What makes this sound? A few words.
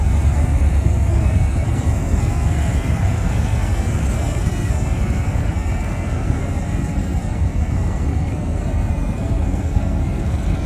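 excavator engine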